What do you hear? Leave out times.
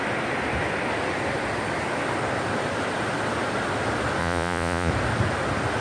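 Torrential tropical rain pouring down, a steady dense hiss.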